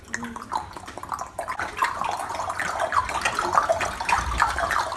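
A group of pupils clicking their tongues, many overlapping clicks that start sparse and build over the first couple of seconds into a steady dense patter like dripping rain. This is the first layer of a body-percussion thunderstorm imitation.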